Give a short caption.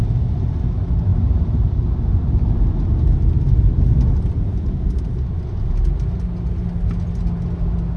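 Audi A6 C5 2.7 V6 biturbo driving at highway speed, heard from inside the cabin: a steady low drone of engine and road noise that eases slightly as the car slows and the revs drop.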